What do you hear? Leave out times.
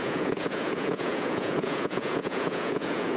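Professional aerial fireworks going off in a dense, continuous barrage of bangs and crackles.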